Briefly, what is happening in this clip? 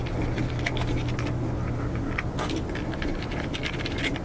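Precision screwdriver backing out tiny M2 screws from a 3D-printed ABS watch case: scattered small clicks, scrapes and light plastic handling noises, with small metal screws set down on the table.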